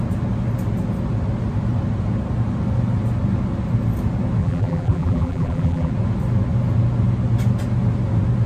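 Steady low machine hum of a mobile grooming van's running equipment, with a few faint snips of grooming scissors trimming a dog's face.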